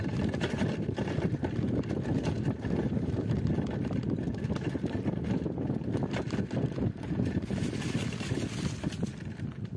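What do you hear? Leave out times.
A mountain bike rolling fast down a rocky dirt trail: tyres crunching over stones and the bike rattling with many small knocks, under steady wind noise on the microphone.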